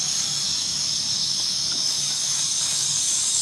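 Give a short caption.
Insects buzzing in a steady, high, continuous chorus.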